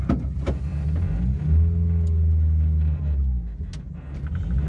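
Volkswagen Kombi van's engine running at low speed as the van is driven. The engine note rises about one and a half seconds in and holds for a couple of seconds. It then falls back and rises again near the end.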